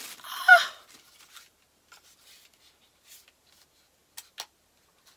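Packaging being pulled off a new mirrorless camera: a brief loud rustle with a short falling squeak under a second in, then quiet handling of the camera body with two light clicks about four and a half seconds in.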